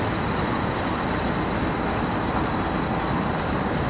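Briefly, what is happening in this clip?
Steam locomotive approaching slowly, a steady rushing noise of steam and exhaust without distinct beats.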